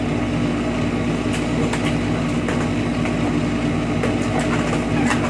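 Steady low mechanical hum of an indoor room, with a few faint light ticks.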